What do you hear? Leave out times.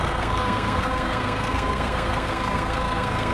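Bulldozer's diesel engine running steadily with a steady high whine over it, in several clips joined together.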